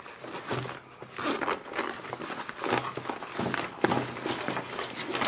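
Rustling and crinkling of a nylon tactical sling bag being handled, its pockets pulled open and the bag shifted about, in irregular bursts.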